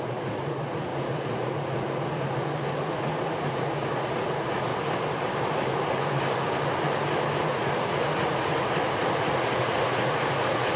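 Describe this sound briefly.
Bachmann K-27 large-scale model steam locomotive running on a roller stand: the electric motor and gearbox whir while the drivers spin on the rollers.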